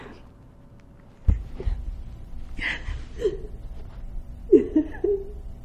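A person's short non-word vocal sounds: breathing, then a few brief whimpering, gasping noises over a steady low room hum that begins abruptly about one and a half seconds in.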